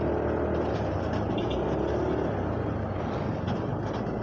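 Yamaha Aerox V2 scooter's single-cylinder engine running steadily while riding, under a haze of wind and road noise; it eases off a little about halfway through.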